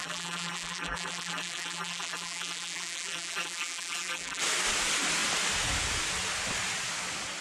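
Rushing water of a waterfall: a steady, loud hiss of falling water that swells towards the middle and eases off near the end, with a few low bumps about two thirds of the way through.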